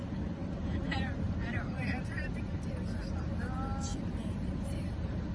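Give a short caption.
Steady low rumble of road and engine noise inside a car's cabin, with laughter and snatches of women's voices over it.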